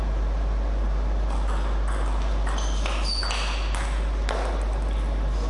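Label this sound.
table tennis ball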